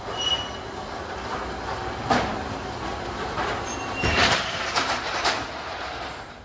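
Corrugated roll-up metal shutter rattling steadily as it rolls in its guides, with several sharp metallic clanks along the way. The sound fades out near the end.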